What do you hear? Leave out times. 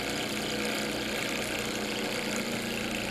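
Walking-beam Stirling hot air engine running steadily on ball bearings, belt-driving a small generator made from a computer disk-drive motor: a steady mechanical hum.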